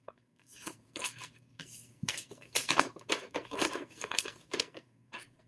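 Rustling and crinkling of stiff cross-stitch fabric and project materials being folded and handled, in an irregular run of short crackles.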